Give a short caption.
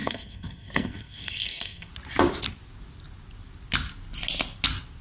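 A spring-loaded desoldering pump being handled and cocked.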